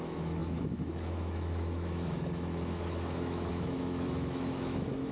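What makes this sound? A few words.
outboard motor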